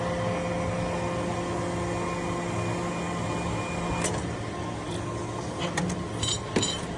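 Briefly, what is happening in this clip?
Hydraulic briquetting press running while it compacts copper chips: the steady hum of its hydraulic pump unit.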